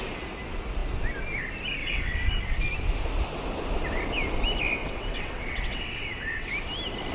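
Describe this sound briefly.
Birds chirping and twittering over a steady low outdoor rush of noise.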